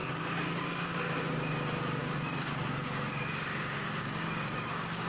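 A steady low hum with an even hiss over it, with one faint click about two seconds in.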